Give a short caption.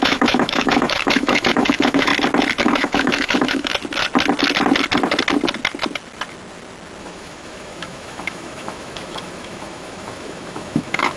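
7.62 mm cartridges being pushed one after another out of an AK-47 magazine with a LULA unloader, clicking and clattering as they drop onto a table.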